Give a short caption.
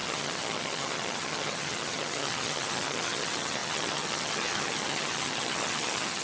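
Waterfall rushing: a loud, steady hiss of falling water.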